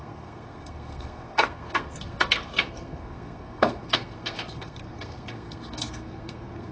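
Irregular metallic clicks and clinks of hose cam-lock fittings being handled and connected, over a steady low background hum.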